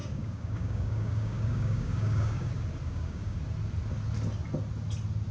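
Steady low mechanical hum with a few faint, short clicks.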